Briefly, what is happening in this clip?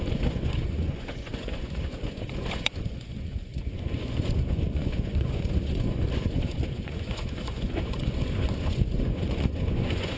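Downhill mountain bike ridden fast down a dirt forest trail, heard from a helmet-mounted camera: a steady, loud rush of wind on the microphone and tyres rolling over dirt. A few sharp knocks from the bike hitting bumps.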